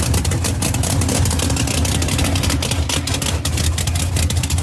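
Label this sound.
race car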